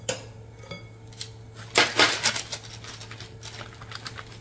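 Light clicks and taps of kitchen utensils being handled at a counter, with two sharper clicks about two seconds in, over a faint steady hum.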